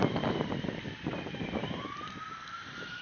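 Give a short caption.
An emergency vehicle siren wailing.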